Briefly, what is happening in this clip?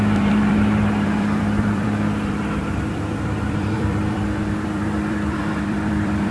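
Steady low mechanical hum, a motor or engine running, with a few held tones over a noisy background.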